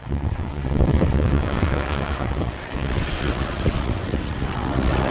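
Jet airliner passing low overhead: its engine noise swells about half a second in and stays loud.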